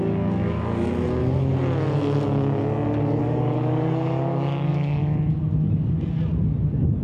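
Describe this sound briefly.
Several folkrace cars' engines revving hard as the pack races around a dirt track, their pitches rising and falling with each rev.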